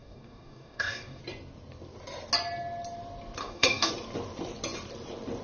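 Metal spoon stirring whole spices in hot ghee and oil in a stainless-steel pressure cooker: sharp clinks and scrapes against the pan, one clink ringing on for about a second, over a light sizzle.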